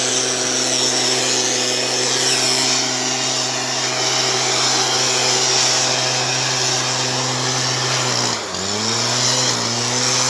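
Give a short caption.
Stihl backpack blower engine running steadily at high throttle.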